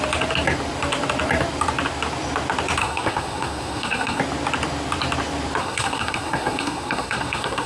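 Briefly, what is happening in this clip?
Fast typing on a TKL mechanical keyboard built with hand-lubed JWICK Red linear switches: a dense, irregular stream of key clacks.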